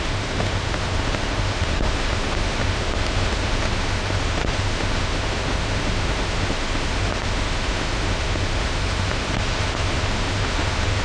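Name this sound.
film hiss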